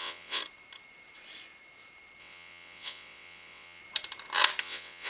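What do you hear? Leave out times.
Small metal clicks, taps and rattles from the Silverstone NT06-Pro CPU cooler's retention brackets being set by hand onto the motherboard's mounting posts, coming in scattered clusters. A faint steady high tone sits underneath.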